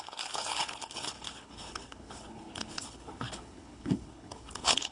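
Plastic wrapper of a 1988 Fleer baseball-card rack pack crinkling as it is handled, softly at first and then a few sharper crinkles near the end.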